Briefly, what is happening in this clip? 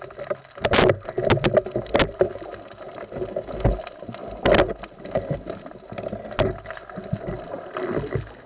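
Underwater camera sound on a night spearfishing dive: muffled water sloshing and gurgling over a steady low hum, broken by sharp knocks and clicks of gear against the camera.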